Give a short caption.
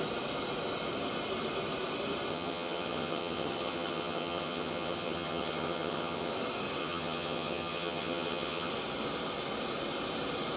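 Gas burners firing a pottery kiln, burning with a steady rushing noise of flame and gas.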